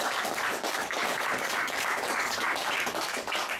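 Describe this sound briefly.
Audience applauding.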